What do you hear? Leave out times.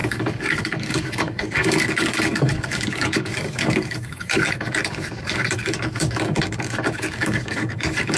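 Bare copper ground wires being twisted together with lineman's pliers and a wire nut screwed onto them in a plastic electrical box: irregular small clicks, ticks and scrapes of metal and wire.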